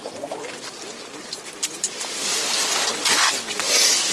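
Rustling and scraping of someone shifting about on the wet ice floor of a fishing tent, with a cluster of sharp clicks and knocks about three seconds in.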